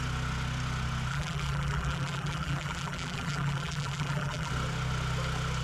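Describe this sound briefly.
Walk-behind rotary tiller's small engine running steadily under load as its tines churn the soil.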